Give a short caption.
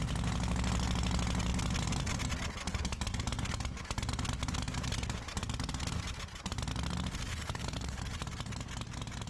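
Knucklehead V-twin engine in a Harley-Davidson FXR running through its chrome exhaust pipes.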